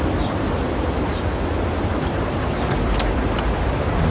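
Street ambience of city traffic: a steady low hum of cars with faint high chirps and a few brief clicks about three seconds in.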